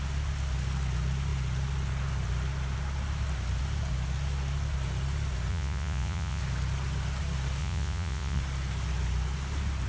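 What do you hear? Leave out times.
Muddy runoff water rushing down a rocky forest track: a steady loud rush of water with a deep rumble underneath.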